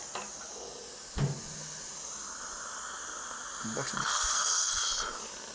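Dental surgical suction tip hissing steadily while saline is irrigated into the extraction socket from a syringe. About three and a half seconds in, the suction rises to a louder rushing hiss for about a second as it draws up the saline, and a short, louder burst of noise comes near the end.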